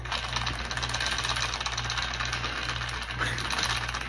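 A drink being poured from a stainless steel cocktail shaker through its strainer cap into a shot glass: a faint, fast crackling rattle that starts a moment in.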